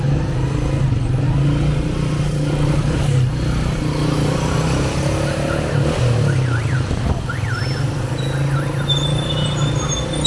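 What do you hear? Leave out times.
Motorcycle engine running steadily, heard from the pillion seat, over the noise of surrounding car traffic.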